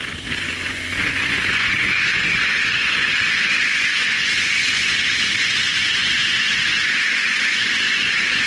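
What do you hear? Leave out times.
Steady rush of wind and road noise picked up by a camera on a moving motorcycle.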